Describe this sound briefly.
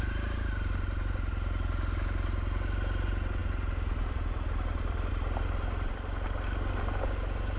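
A motorcycle running steadily under way: a low, even engine drone with a thin steady whine above it.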